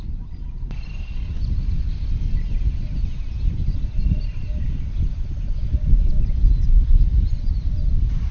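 Outdoor field sound dominated by a low, uneven rumble that swells around the middle, with a few faint, thin high calls above it.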